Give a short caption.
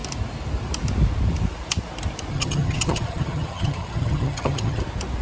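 Hand handling plastic parts inside an inkjet printer's cartridge bay: irregular small plastic clicks and rubbing over a low rumble.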